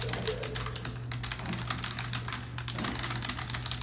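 Fast, continuous typing on a computer keyboard: many quick, irregular key clicks over a steady low hum.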